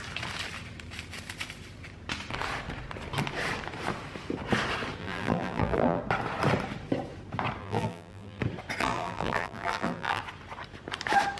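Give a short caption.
Cardboard packaging and paper wrapping being handled: a box sliding and scraping, paper rustling and crinkling in quick, irregular bursts.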